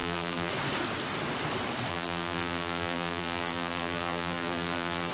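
Stream water running, a steady even rushing noise.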